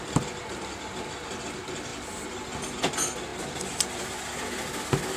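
A wooden curved tailor's ruler shifted and set down on fabric on a cutting table, giving a few soft knocks and a brief rub over a steady faint hiss.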